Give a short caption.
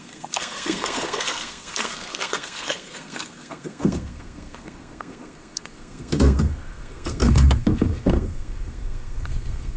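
Irregular knocks and thumps in a boat as a freshly caught zander, which has swallowed the jig, is handled.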